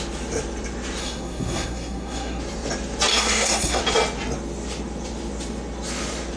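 A man laughing under his breath: a few short, breathy bursts of laughter about two and a half to three and a half seconds in, over a faint steady low hum.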